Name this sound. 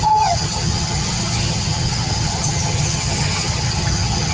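animal call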